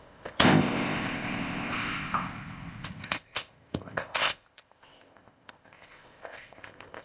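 A single shot from a K-31 straight-pull rifle in 7.5x55mm Swiss, with a long echo ringing down the underground rock tunnel for a couple of seconds. A few sharp metallic clicks and clacks follow as the bolt is worked.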